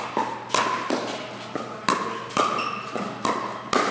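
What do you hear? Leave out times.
Pickleball rally.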